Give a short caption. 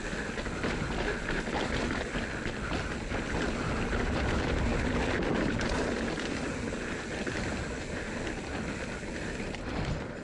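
Mountain bike descending at speed: tyres on loose, freshly worked dirt, with wind rushing over the microphone and the chain and suspension rattling over bumps.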